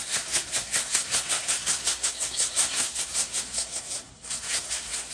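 A shaker of garlic-pepper seasoning salt shaken quickly over a beef roast, the granules rattling in a steady rhythm of about five shakes a second, with a brief pause a little after four seconds in.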